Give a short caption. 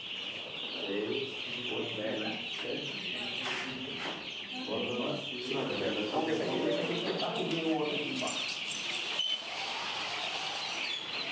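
A crowd of young Bankiva-line caipira chickens calling inside plastic transport crates: a dense, continuous chorus of many overlapping high-pitched calls, with men talking underneath.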